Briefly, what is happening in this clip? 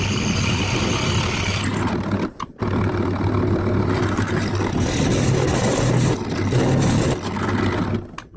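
Drill press motor running with a steady hum while the bit drills through steel bracket stock.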